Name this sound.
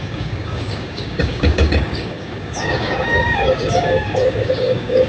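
rooster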